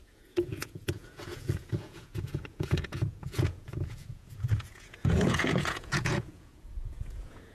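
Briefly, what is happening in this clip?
Close handling of a plastic tub of dry dog kibble and a plastic pill bottle: a string of small clicks, rattles and rustles.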